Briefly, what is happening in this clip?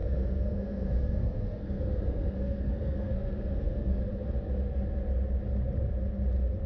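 Steady low rumble of a moving vehicle.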